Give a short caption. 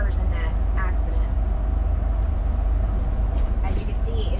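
Cabin noise of a gas Class A motorhome cruising at highway speed: a loud, steady low rumble of engine and road.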